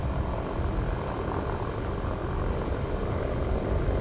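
Britten-Norman BN-2 Islander's twin propeller engines running steadily at low power as it taxis, heard from a distance as an even drone with a low rumble.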